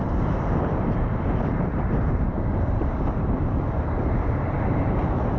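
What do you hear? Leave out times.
A car driving at highway speed: steady tyre and road noise under a low engine hum.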